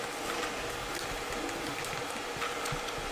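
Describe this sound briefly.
Steady room noise, a hiss with a faint low hum, with a scatter of light clicks and rustles from a plastic face mask being handled.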